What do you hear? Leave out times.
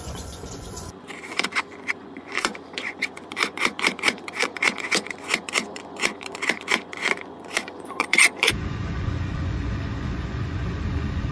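Chinese cleaver chopping a carrot on a cutting board.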